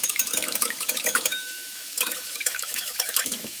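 Small wire whisk stirring a thin soy-sauce mixture in a ceramic bowl: rapid, irregular clicking and scraping of the wires against the bowl, with a brief pause about halfway.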